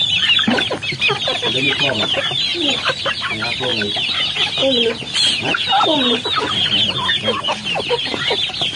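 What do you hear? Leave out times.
A flock of young chickens feeding, peeping and clucking without a break: many short high chirps over lower clucks.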